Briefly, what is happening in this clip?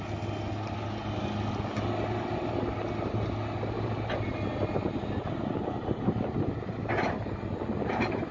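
Volvo crawler excavator's diesel engine running steadily under load as it digs and dumps soil.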